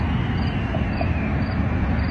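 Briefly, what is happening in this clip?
Outdoor ambience on a phone microphone.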